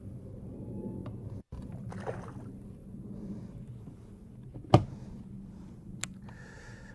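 Low handling noise with a sharp, loud knock about four and a half seconds in and a lighter click a second or so later.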